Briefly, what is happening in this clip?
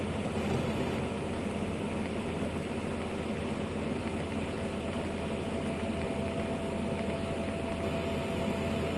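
TIG welding arc running continuously as a bead is laid along a steel sleeve: a steady hiss with a faint steady tone underneath.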